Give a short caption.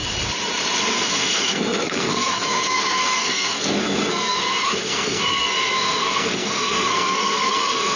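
Small bandsaw cutting through a wooden board.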